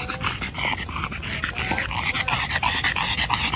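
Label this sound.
dog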